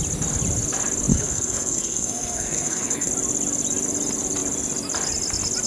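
Steady high-pitched drone of insects calling in the grass and trees, over faint outdoor background noise.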